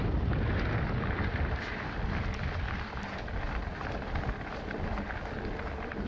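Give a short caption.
Wind buffeting the microphone and mountain-bike tyres rolling fast over a dirt forest trail, with scattered small clicks and rattles from the bike over the bumps.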